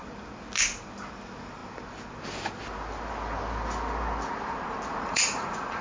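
Two sharp snips of a small pet nail clipper cutting through a dog's dewclaw nail, one about half a second in and another near the end.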